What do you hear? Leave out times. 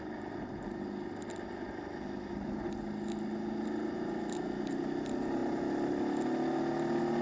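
Formula Vee race car's air-cooled Volkswagen flat-four engine, heard from the car itself.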